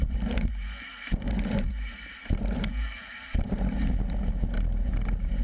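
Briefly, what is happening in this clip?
BMX bike being ridden, heard from right under the frame: a loud, steady rumble of the tyres rolling over gravel and dirt, with sharp rattling clicks from the chain and frame.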